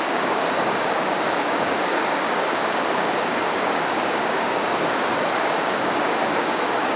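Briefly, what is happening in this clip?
Steady rush of a mountain stream.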